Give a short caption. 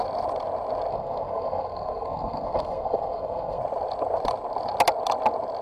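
Steady rushing wind noise on the microphone of a rider descending a rutted dirt track, with rattling and a few sharp knocks from bumps.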